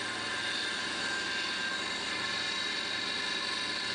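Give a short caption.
Benchtop pillar drill motor running steadily at speed while a pilot hole is drilled into a softwood block.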